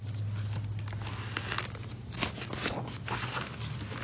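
A hardcover picture book being opened and its pages handled, giving a string of irregular crinkles and rustles from the glossy jacketed cover and paper, over a steady low hum.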